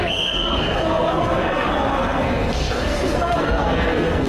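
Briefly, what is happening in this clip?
Indistinct voices and shouts from spectators and corners, echoing in a large sports hall, over a steady background din as a boxing bout gets under way.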